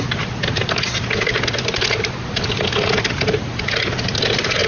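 Typing on a Commodore 64 keyboard: a fast, irregular run of faint key clicks as the keys are tested one after another.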